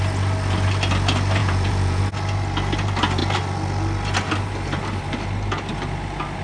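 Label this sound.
mini excavator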